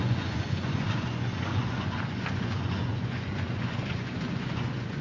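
Double-stack intermodal container freight train rolling past: a steady low rumble of wheels on rail, with a few light clanks from the cars.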